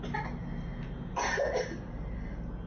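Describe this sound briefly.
A person coughing in two short bouts.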